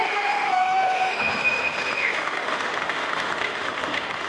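Audience applauding in a hall, with a long high whistle-like tone held over the clapping for the first two seconds.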